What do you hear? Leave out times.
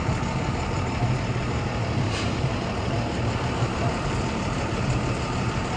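Road traffic at a signalled intersection.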